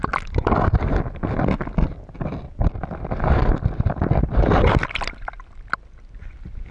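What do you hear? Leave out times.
Water sloshing and gurgling around a GoPro camera dipped into shallow lake water as a largemouth bass is let go, in several loud surges with sharp splashy clicks.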